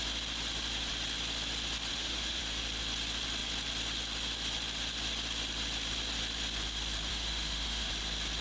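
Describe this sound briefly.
Toyota 20R 2.2-litre four-cylinder engine idling steadily, with the air cleaner off the carburetor.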